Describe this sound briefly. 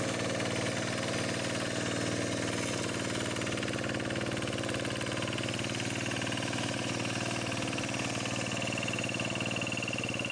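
Kubota single-cylinder diesel engine of a two-wheel hand tractor running steadily under load as its rotary tiller churns a flooded rice paddy.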